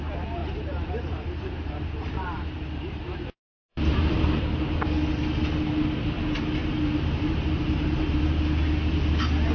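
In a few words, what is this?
engine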